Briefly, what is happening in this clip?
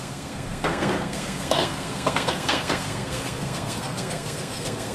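Stir-frying in a wok over a strong flame.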